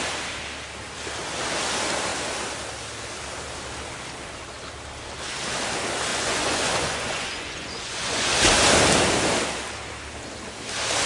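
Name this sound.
ocean waves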